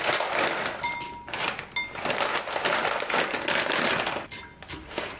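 Dried daylily buds shaken out of a crinkling plastic bag and dropping into a glass bowl of cold water: a dense run of small crackles and clicks.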